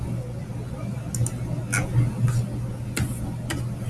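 A few faint, separate clicks from a computer mouse and keyboard, one of them a quick double click, over a steady low hum.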